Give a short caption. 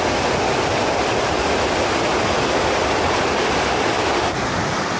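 Rushing water of a small mountain stream tumbling over rocks.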